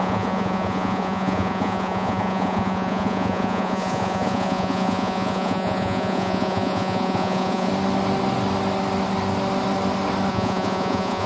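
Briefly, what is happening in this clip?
Compressed-air spray gun hissing steadily as it sprays the hydrochrome coating, over a constant motor hum.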